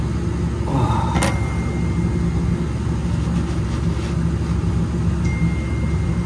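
A steady low machine hum, with a sharp click about a second in and a thin high tone that comes and goes.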